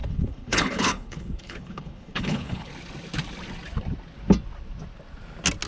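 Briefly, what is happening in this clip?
Wind buffeting the microphone, with knocks and rattles of fishing gear being handled in an aluminum boat.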